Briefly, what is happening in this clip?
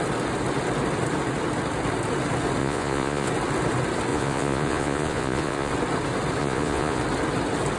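Heavy rain falling on a car's roof and windshield, heard from inside the car as a steady hiss.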